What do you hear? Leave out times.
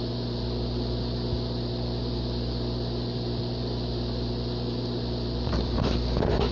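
A steady low electrical hum from aquarium equipment runs throughout.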